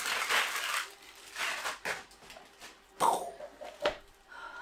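Plastic and cardboard packaging being handled and rustled in bursts, with two sharp knocks about three and four seconds in.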